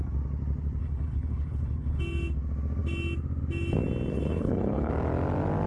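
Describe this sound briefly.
Royal Enfield Continental GT650 parallel-twin engines running at low revs.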